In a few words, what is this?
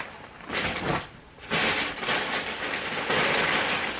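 rustling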